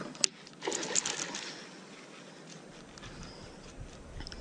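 Baitcasting reel being cranked, a mechanical whirring, with a sharp click about half a second in and a louder scraping burst around a second in.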